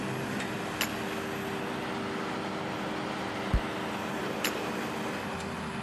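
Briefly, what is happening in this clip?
JCB Fastrac 3230 tractor's diesel engine running hard while the tractor is stuck in deep mud.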